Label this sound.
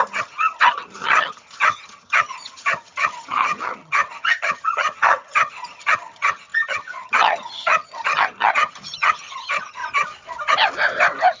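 dog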